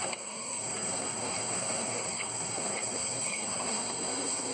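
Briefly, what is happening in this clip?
Construction-site noise: an engine running steadily under a constant hiss.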